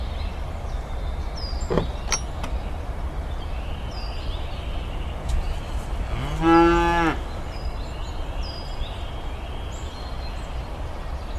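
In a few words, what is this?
cow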